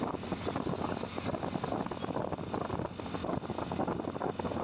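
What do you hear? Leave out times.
Wind buffeting the microphone and the road rush of a motorcycle ride at highway speed, a steady dense fluttering noise with no letup.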